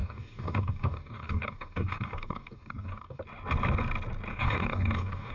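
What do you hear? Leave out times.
Quad (ATV) engine, heard from a camera mounted on the quad.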